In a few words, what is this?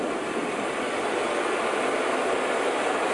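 rushing noise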